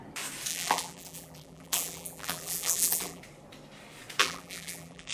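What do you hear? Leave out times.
Handling noises from an oak cutting board and woven straw placemats.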